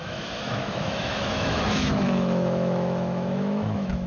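Rally car at full speed on a gravel stage, growing louder as it approaches, loudest about two seconds in with a brief hiss as it goes by, then its engine note dropping in pitch as it pulls away.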